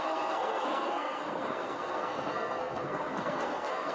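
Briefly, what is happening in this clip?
Keikyu Type 1000 electric commuter train passing at close range: the steady noise of its wheels running on the rails, with a few clicks over the track.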